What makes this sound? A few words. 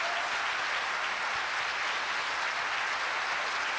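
applause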